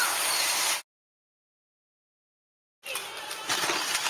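Steady outdoor background hiss that drops out completely for about two seconds in the middle, then comes back. The dead silence is an edit gap between two clips.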